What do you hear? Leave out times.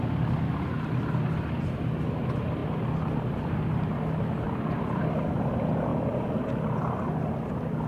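Piston engines of a Boeing B-17G Flying Fortress, four nine-cylinder radials, running in a steady drone.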